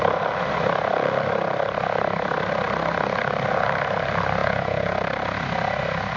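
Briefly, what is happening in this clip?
Five-bladed Airbus H145 D3 helicopter approaching and coming down to a low hover, its rotor and turbine engines running loud and steady.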